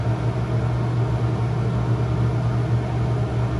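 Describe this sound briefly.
Bathroom exhaust fan running with a steady low hum and an even whooshing noise.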